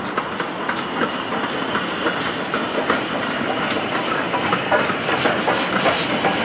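Steam train arriving at a station: wheels of the passenger coaches clicking irregularly over rail joints and points, more often toward the end, over a steady hiss of steam from the locomotive.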